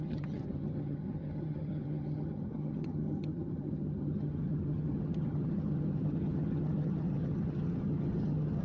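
Boeing 737-800's CFM56-7B jet engines heard from inside the cabin as a steady low rumble that grows louder from about four seconds in as thrust comes up for the take-off roll.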